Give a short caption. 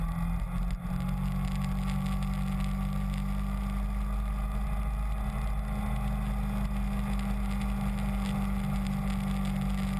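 Kawasaki Ninja 250's parallel-twin engine running while riding.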